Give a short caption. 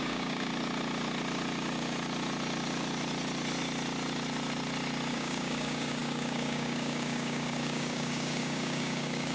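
Gasoline engine of a Norwood LumberMate portable bandsaw mill running steadily under load while the band blade cuts through a poplar log, with a high hiss from the cut.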